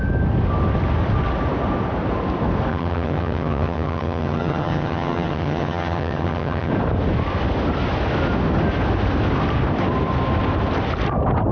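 Whitewater rushing and wind buffeting a helmet-mounted action camera's microphone as a kayak runs a rapid. In the last second come sharp splashes and knocks as the kayak flips and the camera goes under water.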